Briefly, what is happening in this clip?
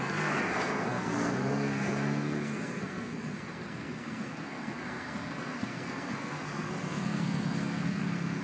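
Road traffic passing close by: vehicle engines and tyres swell and fade as each one goes by.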